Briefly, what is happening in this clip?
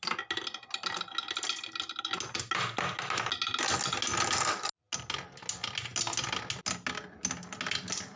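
Marbles rolling and clattering down wooden marble-run tracks: a dense rattle of clicks and knocks.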